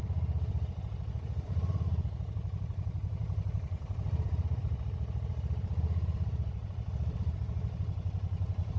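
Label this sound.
motorcycle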